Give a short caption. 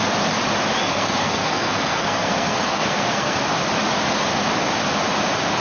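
Steady rush of river water tumbling over rocky shoals and a low weir.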